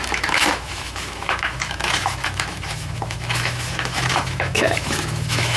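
A sheet of letter-size paper being folded and handled by hand while an origami box is shaped: scattered crinkles, soft rustles and small paper clicks. A faint low hum joins about two seconds in.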